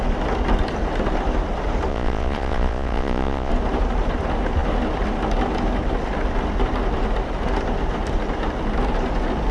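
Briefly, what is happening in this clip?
Steady rain falling on a roof and windows, an even unbroken patter over a constant low rumble.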